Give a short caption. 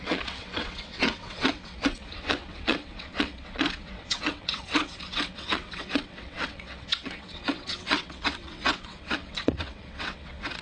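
Hard ice being bitten and chewed.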